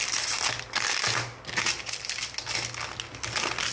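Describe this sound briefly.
Foil wrapper of a football trading-card pack crinkling as it is torn open by hand and the cards are pulled out.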